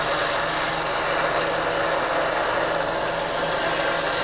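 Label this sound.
car engine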